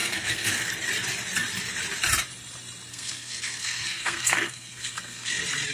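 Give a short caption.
A battery-powered toy model of a Tokyo Metro 13000 series train running on plastic track: a steady high whine from its small gear motor, with the rattle of the cars along the rails.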